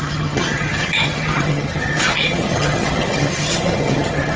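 A metal fork clinking several times against a china plate while picking up mango pieces, with soft chewing sounds in between, over a steady low hum.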